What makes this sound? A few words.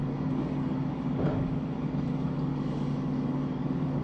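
truck engine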